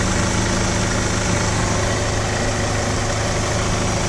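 2003 Toyota Corolla's VVT-i 16-valve four-cylinder engine idling steadily with the AC compressor engaged and running. The compressor runs only because its failing relay has been struck.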